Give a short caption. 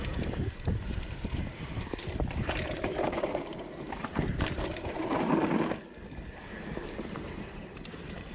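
Wind rushing over the camera microphone, mixed with the tyres on dirt and the chain and suspension rattling of a Transition TR11 downhill mountain bike on a fast descent of a forest singletrack.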